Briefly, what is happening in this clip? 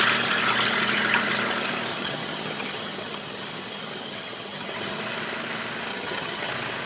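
Juki DDL-8700 industrial single-needle lockstitch sewing machine running steadily with its pedal held down, driving the bobbin winder to fill a bobbin while the whole machine runs as if sewing, needle unthreaded.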